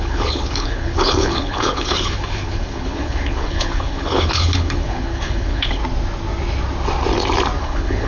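A person eating close to the microphone: chewing, with a few short slurps and sips of soup from a bowl.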